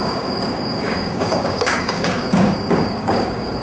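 Footsteps on a stage floor and steps: a few sharp knocks from about two seconds in. A steady thin high-pitched tone runs underneath.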